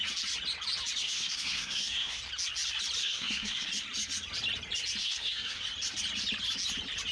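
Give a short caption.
A flock of small aviary birds chirping and twittering continuously, many quick overlapping chirps with no pause.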